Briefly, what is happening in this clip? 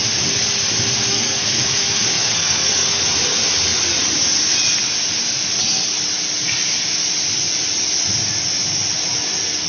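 LZ-1500 open dual shaft mixer running.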